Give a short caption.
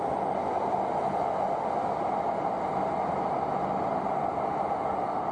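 Shinkansen train pulling out of the station past the platform.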